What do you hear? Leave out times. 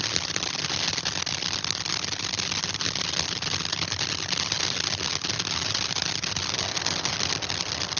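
Black Cat Tropical Thunder fireworks cake firing: loud, dense crackling from crackling stars amid spraying sparks.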